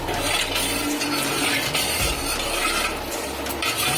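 Steel ladle stirring and scraping in a steel pot of hot milk, with light metal clinks, as sugar is stirred in to dissolve.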